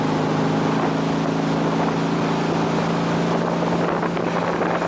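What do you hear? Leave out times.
Motorboat engine running steadily at speed, a constant hum over the rush of water from the wake.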